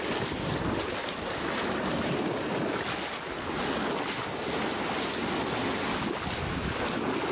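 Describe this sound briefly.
Water rushing and splashing at a sailing yacht's bow as it moves through the sea, with wind buffeting the microphone.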